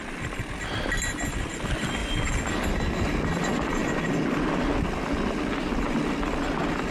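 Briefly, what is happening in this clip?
Mountain bike riding on a dirt singletrack: a steady rush of tyre and wind noise, with small clicks and rattles from the bike as it goes over bumps.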